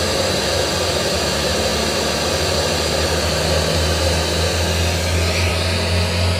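FM static from a Sihuadon R-108 portable radio tuned to 71.55 MHz, a steady hiss with a low hum under it. There is no station on this frequency, which marks the signal the Lijiani RD239 receives there as a spurious image of a real 107.5 MHz broadcast.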